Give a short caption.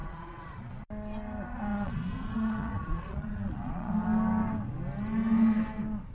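Cattle mooing.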